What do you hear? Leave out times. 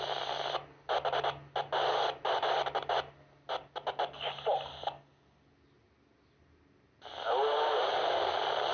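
Yaesu FT-60 handheld receiver on 255.550 MHz in the UHF military satellite band, playing noisy, garbled transmissions through its speaker. Two long bursts of hiss and distorted signal cut in and out abruptly.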